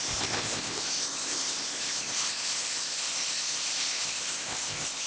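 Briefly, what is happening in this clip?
Aluminium wire metallizing spray gun running continuously: a steady hiss as its gas and air jet sprays molten aluminium onto the steel girders.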